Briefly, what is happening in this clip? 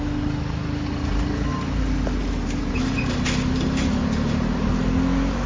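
Cars pulling away over a level crossing as the barriers lift.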